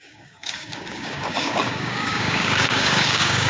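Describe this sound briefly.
A few short strokes of a metal trowel scraping gravelly dirt.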